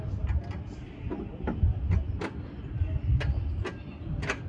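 Mazda Miata driving: a steady low engine and road rumble, with sharp, irregularly spaced clicks and knocks over it.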